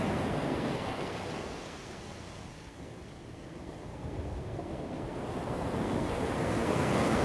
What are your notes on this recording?
Sound of the waves, Traffic Sound, Thunder, Zoom H2n MS+XY